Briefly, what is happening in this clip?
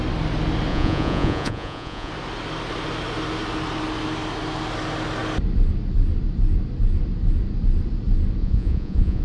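Mercedes-Benz W124 E320's 3.2-litre straight-six engine running while parked.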